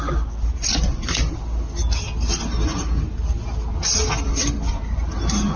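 Pokémon trading cards being handled and slid against one another: a few faint short scrapes in two pairs, about three seconds apart, with light rustling between them.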